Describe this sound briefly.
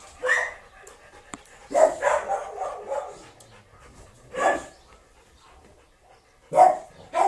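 A dog giving short whines and yelps in clusters.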